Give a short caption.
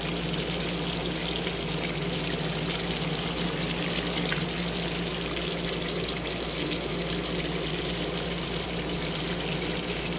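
Chicken adobo simmering in a pan, its sauce bubbling and sizzling in a steady hiss over a steady low hum.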